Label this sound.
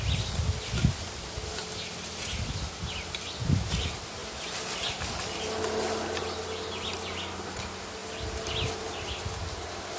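insect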